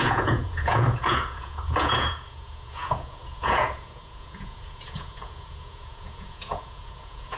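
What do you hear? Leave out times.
Metal sockets and tools clinking and clattering as a hand rummages through a toolbox drawer.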